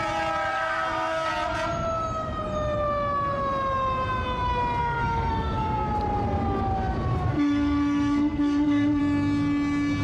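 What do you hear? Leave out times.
Fire engine sirens wailing in long rising and falling sweeps, several at once.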